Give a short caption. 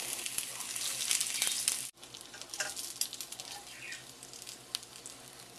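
Egg and bell pepper ring frying in olive oil in a pan, sizzling steadily with many small crackles.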